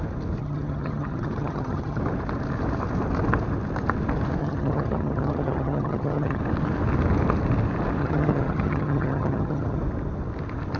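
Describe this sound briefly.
Mountain bike rolling fast over a leaf-covered dirt and gravel forest track.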